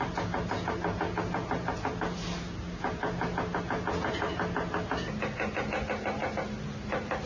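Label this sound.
knife chopping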